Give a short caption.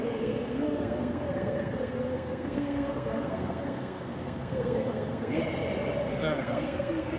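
Diesel multiple unit running at a station platform, its engine and machinery giving a steady drone with shifting pitched tones under the echo of the train shed.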